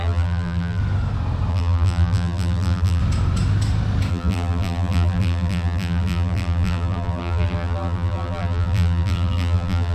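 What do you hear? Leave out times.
Honda Gold Wing's flat-six engine idling steadily in its reverse mode.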